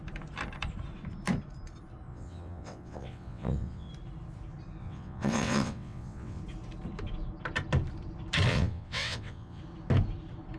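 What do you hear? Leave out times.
Cordless DeWalt impact driver backing out hinge screws from a wooden cabinet door in short runs.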